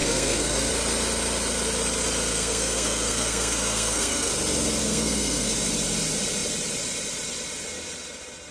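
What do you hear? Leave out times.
Portable bandsaw sawmill's engine running steadily.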